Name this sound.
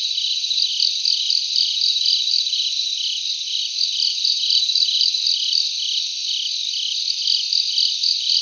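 insects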